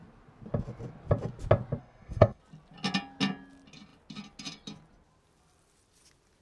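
Metal tricycle parts being handled during assembly as a screw is fitted into the steel frame: a run of knocks and light metallic clinks, the later ones ringing briefly, over about four and a half seconds.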